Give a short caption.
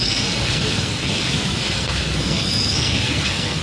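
Aquarium air line bubbling and splashing at the water surface, a steady watery patter with a low rumble underneath.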